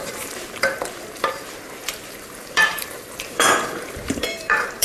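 A wooden spoon stirring chunks of meat in a coated pot, with irregular scrapes and knocks against the pot, the loudest just past halfway. Under the stirring is a light sizzle of the meat searing in the pot.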